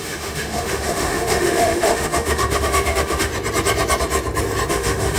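Wire balloon whisk scraping rhythmically around a cast-iron skillet, the strokes getting louder about half a second in, as a cup of chicken broth is whisked into the roux to make gravy.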